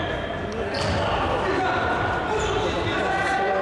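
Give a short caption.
A futsal match on a wooden sports-hall floor: the ball is kicked and bounces over and over while players shout and call to each other, everything echoing in the large hall.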